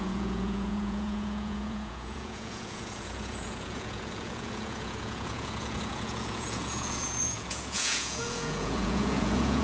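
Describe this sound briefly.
Garbage truck's diesel engine running steadily.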